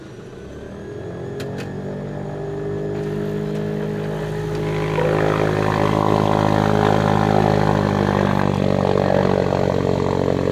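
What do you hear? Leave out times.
Lake Amphibian's single pusher engine and propeller, heard from inside the cabin while the plane taxis on the water.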